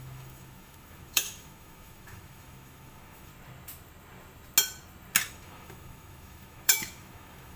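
Metal spoon clinking against a ceramic salad bowl while tossing kale salad: four sharp, separate clinks at uneven intervals, with a fainter tap between the first two.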